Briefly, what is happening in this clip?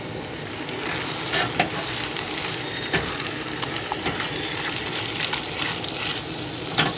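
Onions and meat with brown gravy sizzling steadily in a stainless steel saucepan on a gas stove, while a spatula stirs and scrapes, knocking sharply against the pan several times in the first two-thirds.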